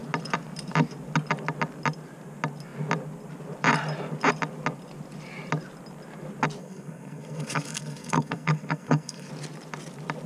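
A rock climber's moves: scattered sharp clicks and taps of carabiners and quickdraws clinking on the harness and of hands and shoes on the rock, with a short scraping rustle about three and a half seconds in and another about seven and a half seconds in.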